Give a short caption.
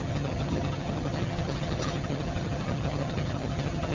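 Small tractor engine running steadily, driving a seed extractor that crushes watermelons: a dense, low, continuous machine rumble.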